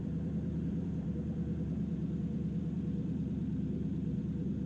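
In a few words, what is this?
car engine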